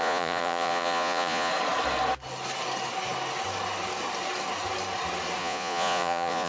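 Electric hand mixer running at speed, its twin beaters whirring through raw eggs as they are beaten to a froth. There is a brief break about two seconds in, and its pitch falls near the end as it slows.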